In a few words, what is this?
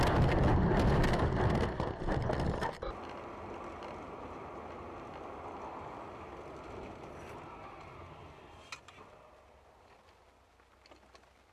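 road noise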